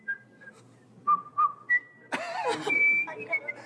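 A man whistling a simple carousel tune in short held notes that step down in pitch and back up. A louder burst of voice breaks in just past the middle.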